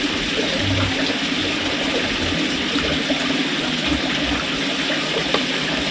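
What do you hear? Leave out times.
A steady hiss with a low hum beneath it and faint scattered clicks.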